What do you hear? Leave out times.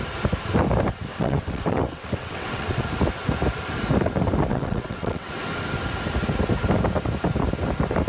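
Steady cockpit noise inside a KC-135 tanker on the ground: the rush of its jet engines and air-conditioning, with uneven rumbling and knocks throughout.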